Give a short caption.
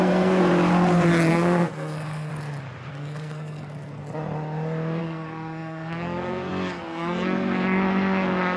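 Rally car engines running hard on a gravel stage, the engine pitch rising and falling as the cars accelerate and change gear.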